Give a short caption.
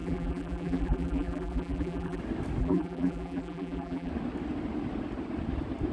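Steady low mechanical hum throughout.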